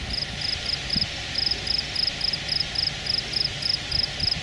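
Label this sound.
cricket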